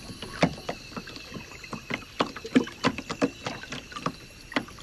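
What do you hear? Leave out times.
Wooden paddle dipping, splashing and dripping beside a dugout canoe, with irregular sharp knocks and drips. A steady high-pitched drone runs underneath.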